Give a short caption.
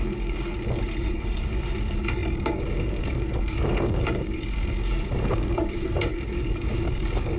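Ride noise from a beach cruiser: wind rumbling over the bike-mounted camera's microphone and tyres rolling on rough, cracked asphalt, with scattered sharp clicks and rattles from the bike jolting over the cracks.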